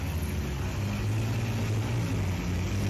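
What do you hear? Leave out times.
Several supercar engines running loud and deep at low revs, with quick throttle blips whose pitch rises and falls.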